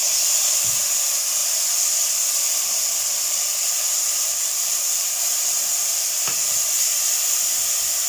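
Chopped onion and garlic sizzling steadily in hot olive oil in a pot, with a single light tap about two-thirds of the way through.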